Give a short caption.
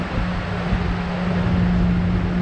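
A steady low hum over a continuous noisy din.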